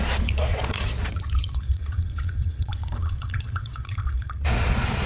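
Brush bristles swishing over a wet speaker cone, a sharp click about half a second in, then small wet ticks and drips as glue is squeezed from a plastic bottle along the cone's edge, all over a steady low hum.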